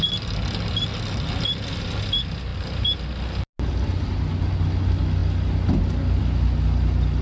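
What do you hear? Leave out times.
Lorry's diesel engine running, heard from inside the cab.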